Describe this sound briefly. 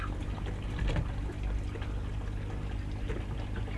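Domestic hens clucking now and then.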